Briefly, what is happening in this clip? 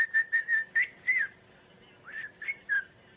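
Budgerigar whistling and chirping in short calls.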